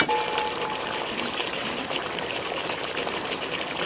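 Thick chickpea gravy (chole masala) boiling in a steel pot, a steady bubbling fizz. A short clink comes right at the start, with a faint ring just after it.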